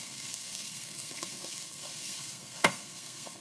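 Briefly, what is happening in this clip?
Scallops, bacon and garlic sizzling in olive oil in a frying pan as they are stirred, with a few light clicks against the pan.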